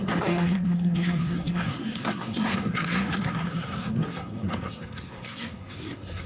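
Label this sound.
vending machine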